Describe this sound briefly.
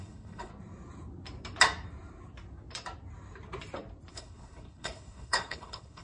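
A hand tap turned through a tapping guide, cutting 7/16 fine threads into a drilled cast Suzuki Samurai hub.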